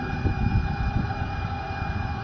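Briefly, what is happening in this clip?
Tank's powered turret traverse drive whining as the turret swings round: the whine climbs in pitch as it speeds up, holds steady.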